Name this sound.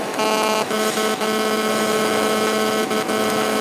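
electrical hum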